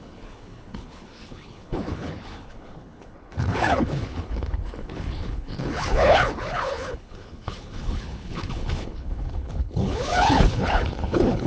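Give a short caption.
Tent door zipper being pulled open from inside, with rasping runs in two long stretches.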